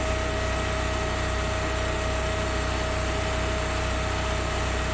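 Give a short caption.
Timberwolf Alpha 6 hydraulic log splitter's engine running steadily between splits, a constant drone with a steady high whine over it.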